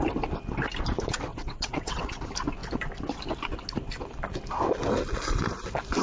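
Ice crunching and crackling as a bottle-shaped block of frozen crushed ice is bitten and chewed, with many sharp crackles and wet sucking and slurping near the end.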